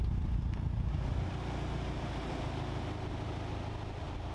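Mitsubishi Lancer Evolution 6.5 Tommi Makinen's turbocharged 2.0-litre four-cylinder engine running steadily with a deep exhaust note, gradually getting quieter.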